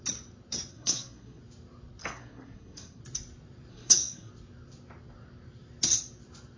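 Casino chips clicking against each other as they are stacked and set down on the place bets of a craps table, in irregular sharp clicks, the loudest about four seconds and six seconds in.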